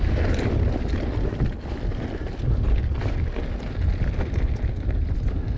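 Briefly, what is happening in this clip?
Wind buffeting an action camera's microphone as a mountain bike rides down a singletrack trail, with tyre noise and many small knocks and rattles from the bike over the bumps.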